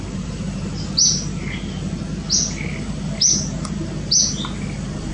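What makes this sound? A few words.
bird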